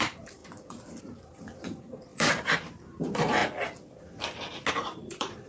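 Eating sounds: spoons clicking and scraping against plates as mouthfuls of dahi puri are scooped up and eaten, a scattering of short clicks, the sharpest about two and a half seconds in.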